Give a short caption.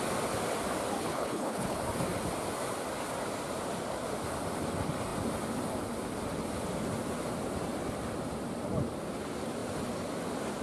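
Ocean surf breaking and washing in a steady roar, with wind buffeting the microphone.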